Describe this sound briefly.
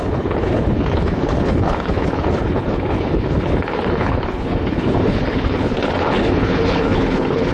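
Sikorsky S-92 search-and-rescue helicopter flying low overhead, its rotors and turbines running loudly.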